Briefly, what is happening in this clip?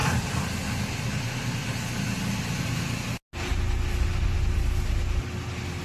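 Sweeper truck's diesel engine running steadily at low revs, heard as a low rumble.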